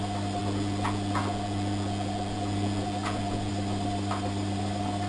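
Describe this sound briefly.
Front-loading washing machine tumbling laundry in the wash phase of a cottons 60 °C cycle: the drum motor runs with a steady hum and irregular light ticks.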